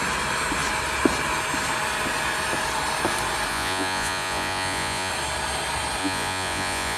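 Milwaukee heat gun running steadily, blowing hot air over wet-applied vinyl, with a few faint light ticks.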